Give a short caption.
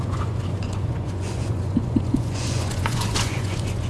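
Kittens scuffling and pawing at a wand toy on soft blankets: light rustles, pats and small clicks over a steady low hum.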